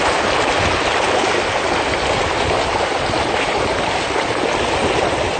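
Steady wash of splashing water from a school of ladyfish breaking the surface around the boat.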